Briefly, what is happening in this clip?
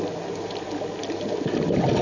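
Scuba diver breathing through a regulator underwater.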